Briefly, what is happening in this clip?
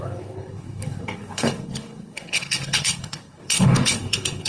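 Handling noise from working on an opened laptop charger: scattered sharp clicks.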